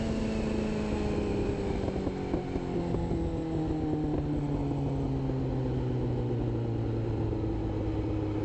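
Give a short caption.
Motorcycle engine running steadily with wind noise.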